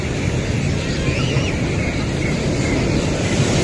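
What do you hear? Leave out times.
Beach ambience: a steady wash of surf and wind noise, with faint, high, wavering calls over it.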